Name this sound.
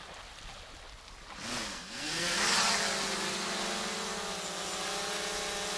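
drone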